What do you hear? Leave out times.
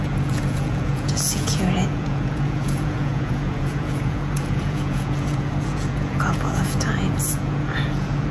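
A steady low hum runs throughout, with a few faint rustles of ribbon and thread being handled.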